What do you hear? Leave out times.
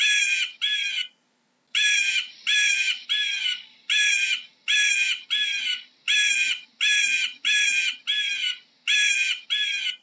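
Eagle calling.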